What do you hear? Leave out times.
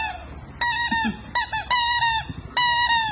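Pink rubber squeaky basketball toy squeaking as a Maltese–Shih Tzu puppy chews it.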